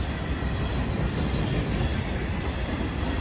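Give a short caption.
Freight train cars rolling steadily past at a grade crossing: a continuous heavy rumble and clatter of steel wheels on rail.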